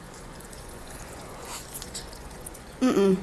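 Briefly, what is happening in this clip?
Soft, faint squishing of a large cheeseburger being handled and bitten into, over a steady low room hum.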